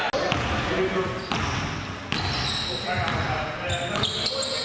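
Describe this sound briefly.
Basketball dribbled on a hardwood gym floor amid players' voices and calls, with the echo of a large gymnasium.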